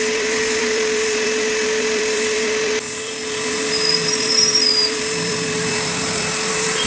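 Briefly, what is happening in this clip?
Industrial drum-type wet-and-dry vacuum cleaner running steadily with a constant whine while cleaning a car's interior. The sound jumps abruptly a few times.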